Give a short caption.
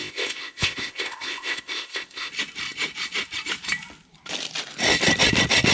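Hand saw cutting dead branches in quick back-and-forth strokes.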